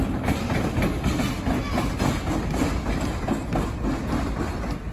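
Train running on the tracks with repeated wheel clicks over a steady rumble, growing slightly quieter near the end.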